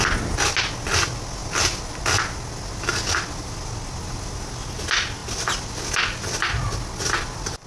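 Kitchen knife chopping a red onion on a wooden cutting board: light, irregular knocks of the blade through the onion onto the board, about a dozen, with a short pause near the middle.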